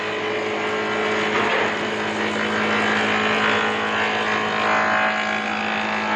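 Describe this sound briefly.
Combination wood planer-thicknesser running with a steady motor hum and a loud rushing cutting noise, as a wooden board is fed through its cutter head.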